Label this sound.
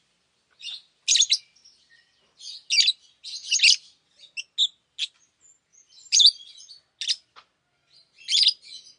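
lovebird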